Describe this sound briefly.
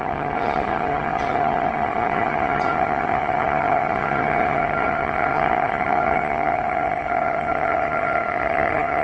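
Metro train running, heard across the underground platform: a steady electric whine over a constant rumble.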